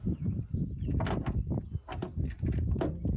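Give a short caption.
Hand tools clattering against metal.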